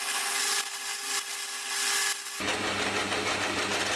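Hafco AL250G metal lathe facing the end of a mild steel bar with a carbide tool: cutting noise in two or three passes over a steady whine from the lathe. About two and a half seconds in it changes abruptly to a lower, steady hum of the lathe running while a centre drill in the tailstock chuck works the end of the bar.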